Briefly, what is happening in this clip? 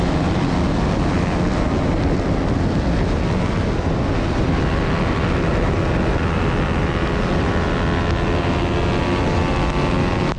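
Beta 300 RR two-stroke enduro motorcycle engine running hard at racing speed.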